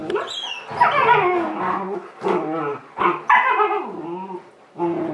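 Dogs play-wrestling, with a run of whining, yipping play calls that slide up and down in pitch, about five in a row, the longest falling in pitch about a second in.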